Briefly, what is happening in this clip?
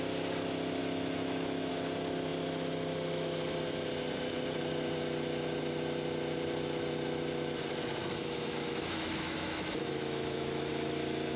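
2015 Yamaha R1M's crossplane inline-four engine through an Akrapovic exhaust, running at steady revs under way.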